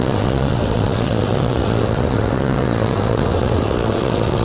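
Diesel engine of harvest farm machinery running at a steady speed, a constant low hum.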